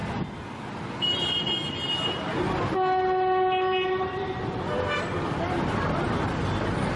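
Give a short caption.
Narrow-gauge train running, its wheels and coach rumbling steadily, heard from an open coach doorway.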